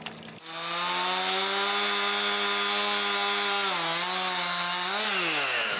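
Chainsaw running at high revs, cutting trees. It starts about half a second in with a steady high engine note, dips slightly about four seconds in, then rises briefly and drops away in pitch near the end as it slows down.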